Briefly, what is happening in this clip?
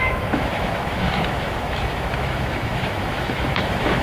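Bicycle riding over a rough dirt track.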